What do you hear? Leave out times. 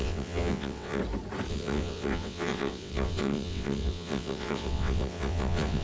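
Ratchet wrench with a size 50 Torx socket backing out a car's seat-belt anchor bolt.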